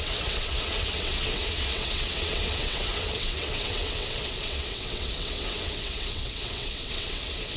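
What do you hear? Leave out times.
Wind rushing over a helmet-mounted camera while riding a Kawasaki motorcycle, with the bike's engine and road noise underneath.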